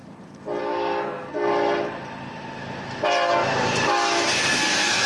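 An approaching BNSF freight train's locomotive sounds its multi-chime air horn in four separate blasts, each louder than the last. The locomotives then come up loud, their engines and wheels on the rail filling in as a heavy, steady rumble with a faint falling tone.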